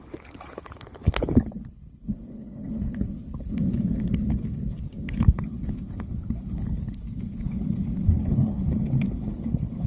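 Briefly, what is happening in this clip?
Muffled underwater sound picked up by a submerged camera: dull, low rumbling and gurgling water movement.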